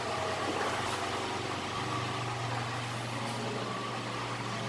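Steady low mechanical hum with a faint hiss over it, a little stronger from about two seconds in.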